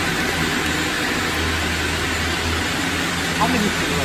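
Gondola lift station machinery running with a steady low hum, a cabin rolling slowly along the station rail.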